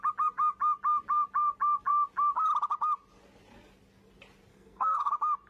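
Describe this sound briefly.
Zebra doves (perkutut) cooing.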